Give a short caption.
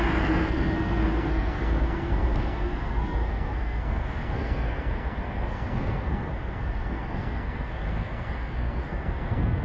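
Wind buffeting the microphone of a bike-mounted camera while riding in traffic, a steady rumbling roar of wind and road noise.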